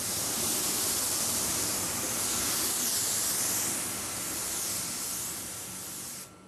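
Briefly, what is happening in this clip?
Anest Iwata WS-400 Series 2 gravity-feed spray gun spraying a single atomization test pass onto paper: a steady hiss of atomizing air that swells and eases as the gun sweeps across the panel.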